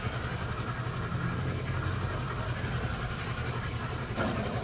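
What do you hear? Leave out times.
A machine running steadily with a constant low hum.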